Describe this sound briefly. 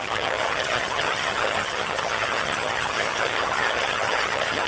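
A river rushing steadily through a shallow, rocky rapid: an even, unbroken roar of white water.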